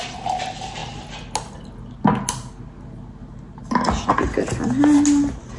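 Coffee pouring from a plastic bottle into a glass, its pitch rising as the glass fills, then a few light clicks and one sharp knock about two seconds in as the bottle is handled and set down.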